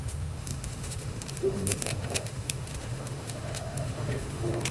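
Small Pomeranian puppy gnawing and licking a stick chew treat: faint, irregular little wet clicks of teeth and tongue on the stick.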